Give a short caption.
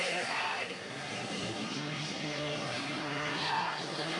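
Several small racing motorcycle engines revving hard as a pack passes through the corners, their pitch repeatedly climbing and dropping with throttle and gear changes, with the sounds overlapping throughout.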